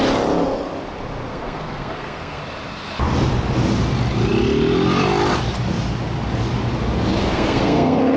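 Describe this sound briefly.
Street traffic with several cars passing close by in turn, their engines revving loudly, each engine note swelling and falling away as the car goes past.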